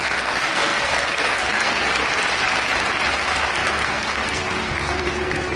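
Audience applauding steadily at the end of a rhythmic gymnastics routine.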